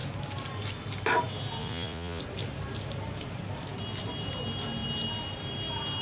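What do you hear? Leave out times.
Metal spoon stirring a thick cooked cabbage, potato and pea curry in a frying pan.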